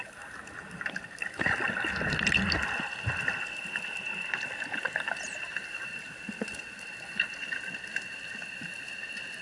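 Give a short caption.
Underwater ambience picked up by a submerged camera.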